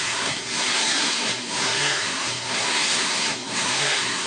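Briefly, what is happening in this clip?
Countertop blender motor running hard through a thick tahini dressing.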